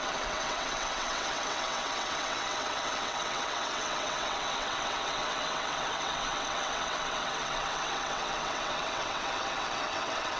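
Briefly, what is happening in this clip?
A Kearney & Trecker milling machine taking a face-milling pass with a 3-inch Tungaloy face mill across a cast iron straight edge: a steady cutting sound with several high, steady tones over the machine's running.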